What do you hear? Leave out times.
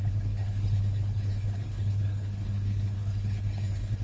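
Steady low hum of an aquarium filter pump running in a fish tank, with faint water sounds over it.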